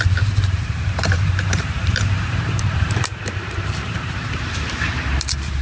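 Small metallic clicks and taps as a battery cable clamp is fitted onto the battery terminal, with two sharper clicks in the second half, over a steady low hum.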